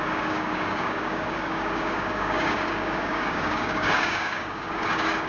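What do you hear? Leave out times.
Running sound inside a Mitsubishi Fuso Rosa minibus with its 3.0-litre four-cylinder turbodiesel.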